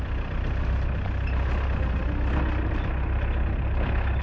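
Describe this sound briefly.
Wind buffeting the camera's microphone: a steady, heavy low rumble with hiss over it.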